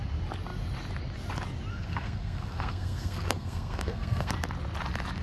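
Footsteps on a gravel path, a scatter of short crunching steps, over a steady low rumble on the microphone.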